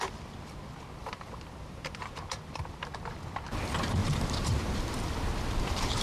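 Scattered light clicks and taps of handling in a brush duck blind. A little past halfway a louder rustling and wind noise sets in, with a couple of soft thumps.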